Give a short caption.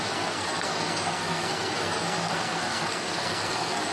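Steady rushing background noise with a faint low hum, even in level with no distinct events.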